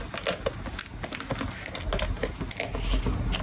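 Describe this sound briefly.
Sweet tamarind pods being handled and cracked open: many small, irregular cracks and crackles as the brittle shells break.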